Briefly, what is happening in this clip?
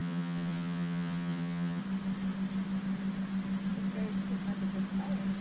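Boat motor running steadily at trolling speed: a low, even drone with a regular pulse.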